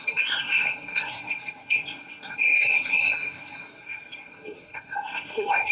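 A crowd applauding and cheering, played back through a television's speakers.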